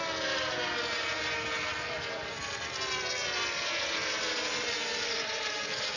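Several racing superbike engines running at high revs as the bikes pass along the track, their pitch falling slowly as they go by.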